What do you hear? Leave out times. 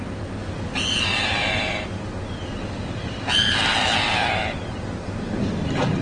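A tern colony calling, played from a nature documentary through a laptop speaker.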